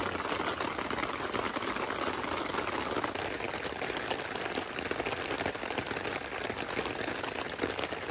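Steady rain pattering, mixed with the crackle of split logs burning in a steel fire pit.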